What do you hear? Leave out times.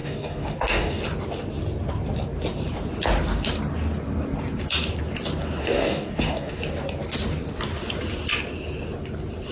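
A person chewing a forkful of a Chipotle burrito bowl (rice, sour cream) close to the microphone.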